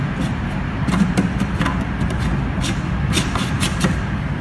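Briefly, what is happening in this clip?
Light scattered clicks and knocks of plastic bottles and screw caps being handled on a hydrafacial machine.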